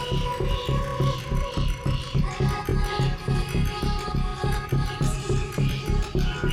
中国北京市西城区德胜里西街3号 邮政编码: 100120 - Life Wave